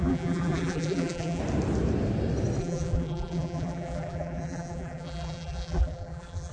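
Goat kids bleating a few short times, over a steady low rumbling noise that is loudest in the first half.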